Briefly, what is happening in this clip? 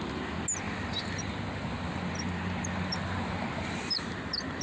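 Steady outdoor background noise, a low rumble like distant road traffic, with short high bird chirps scattered throughout and a few faint clicks.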